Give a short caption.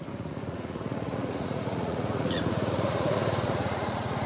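A vehicle engine passing by.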